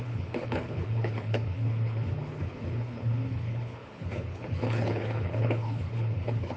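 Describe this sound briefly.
A cat pawing at a plastic ball-track toy with a cardboard scratch pad.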